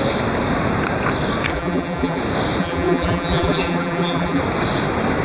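High-pitched chirping in the background, short chirps repeating every second or so over a steady hiss, with two sharp clicks between a half and one and a half seconds in.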